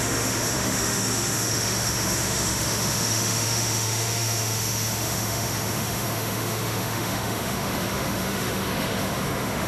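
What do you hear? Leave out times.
Four-engine turboprops of C-130 Hercules transport aircraft running as they taxi past: a loud, steady propeller drone with a low hum and a high turbine whine over it.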